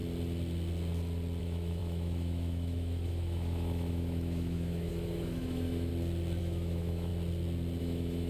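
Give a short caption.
Piper PA-34 Seneca II's two six-cylinder piston engines and propellers droning steadily in flight, heard inside the cabin, with some of the overtones pulsing slowly on and off.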